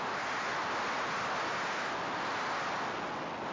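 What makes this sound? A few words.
wind noise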